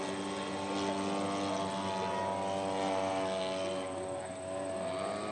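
Engines of large-scale radio-controlled model airplanes running steadily. The pitch sags slowly, then rises again about five seconds in.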